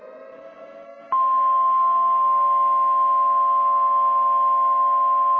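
A siren that has just wound up holds a steady pitch. About a second in, a much louder steady high alert tone of an Emergency Alert System broadcast starts over it.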